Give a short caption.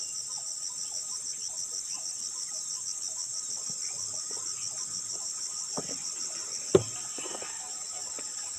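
Steady chorus of forest insects.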